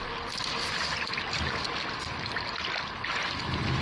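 Scattered light clicks and snaps of dry twigs and brush as a person moves about on the ground, over faint wind. A short low rumble of wind on the microphone near the end.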